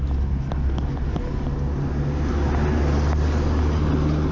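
A car's engine running as it comes up from behind and draws alongside a bicycle on a steep climb, a steady low hum, with tyre hiss on the wet road growing from about halfway through.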